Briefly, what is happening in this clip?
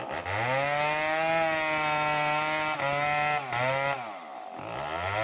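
Two-stroke gasoline chainsaw running fast just after starting.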